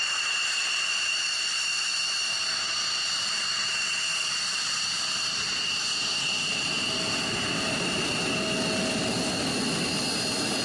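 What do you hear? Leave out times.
Belgian F-16's Pratt & Whitney F100 turbofan at taxi power: a steady, high-pitched, multi-tone whine.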